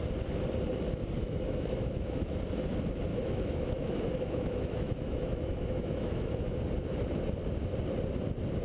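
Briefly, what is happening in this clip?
Steady rush of wind buffeting a helmet-mounted camera microphone at downhill longboarding speed, mixed with the rolling roar of longboard wheels on asphalt, with two brief dips in the noise.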